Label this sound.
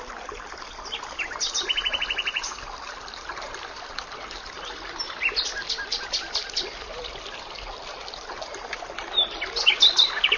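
bird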